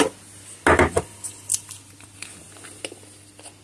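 A few small clicks and knocks of plastic model parts and hobby tools being handled on a workbench, the loudest about a second in, then fainter ticks, over a faint steady hum.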